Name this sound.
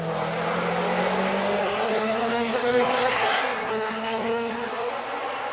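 rally car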